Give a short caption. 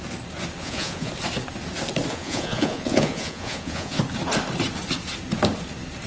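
Brush dabbing and stroking wet glue onto the paper surface of a papier-mâché giant's head: irregular soft taps and wet dabs, with an occasional knock as the head shifts on the bench.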